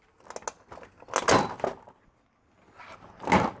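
Plastic retaining clips of a Jeep Wrangler JK's front grille unsnapping as the grille is pulled off: a few light clicks about half a second in, then two louder pops, about one and a half seconds in and near the end.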